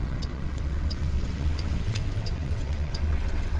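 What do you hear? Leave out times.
Car road noise heard from inside the cabin while driving on a gravel road: a steady low rumble with light scattered ticks.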